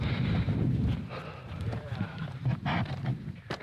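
Footsteps on dry, sandy desert ground as someone walks with the camera, over a low rumble of wind and handling on the microphone. A few sharper crunches and knocks come in the second half.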